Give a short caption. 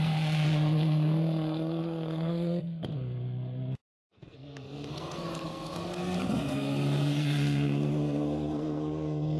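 Rally cars at speed on a gravel stage, four short passes one after another, among them a Subaru Impreza and a Mitsubishi Lancer Evolution: engines revving hard, with steps in pitch at gear changes. Each pass cuts off abruptly.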